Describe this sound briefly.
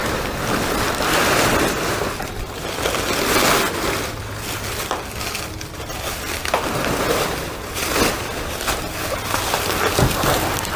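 Paper packing (shredded kraft paper and newspaper) rustling and crinkling as it is pulled out of a cardboard box by hand, with a few sharp crackles.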